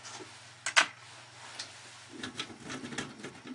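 Small clicks and a sharp tick about half a second in over a low steady hum; from about halfway the hum gives way to low rustling handling noise with scattered clicks.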